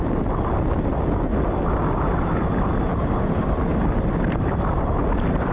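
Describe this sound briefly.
Steady rush of wind over the microphone of a camera on a moving bike, with a constant low rumble underneath.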